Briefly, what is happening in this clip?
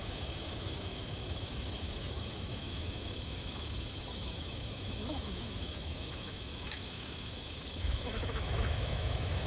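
Steady high-pitched insect chorus of crickets trilling without a break, with a faint low rumble underneath.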